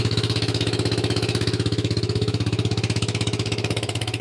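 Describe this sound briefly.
An engine idling steadily, with an even, fast chug.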